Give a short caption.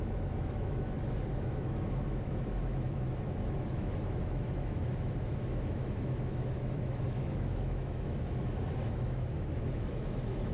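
Small single-engine propeller airplane's engine and propeller running through landing and rollout, a steady drone with air rush.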